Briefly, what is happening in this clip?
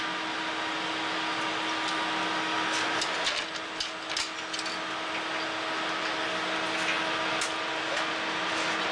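Hegenscheid 105 underfloor wheelset lathe turning a railway wheel, its tool cutting steel and throwing off long curling chips: a steady machine hum with a hiss of cutting. Scattered sharp clicks come through.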